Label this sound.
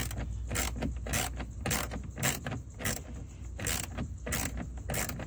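ratchet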